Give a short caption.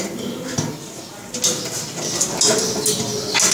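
Scattered clinks, taps and knocks of a rice cooker's opened metal base and its wiring being handled, a few sharp clicks standing out.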